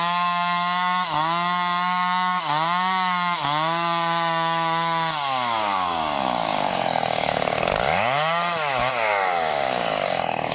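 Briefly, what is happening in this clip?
Stihl MS 381 two-stroke chainsaw cutting through a felled teak log, the engine running at high revs under load.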